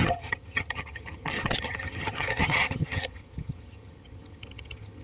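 Handling noise on an action camera: scraping, rubbing and clicks on its housing and mount as it is moved, with a sharp knock about one and a half seconds in. The handling stops about three seconds in, leaving only faint background.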